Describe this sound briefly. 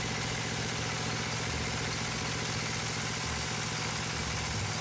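Band sawmill running steadily, its blade sawing through a teak log: a constant machine drone under a dense hiss of cutting.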